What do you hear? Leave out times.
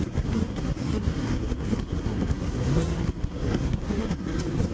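Motorcycle cruising at a steady road speed: a steady engine note under heavy wind noise buffeting the microphone.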